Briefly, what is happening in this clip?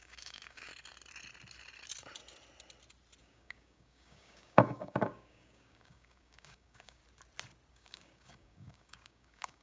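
Sticky slime and silly string being handled and pulled apart by hand: scattered small clicks, crackles and tearing sounds.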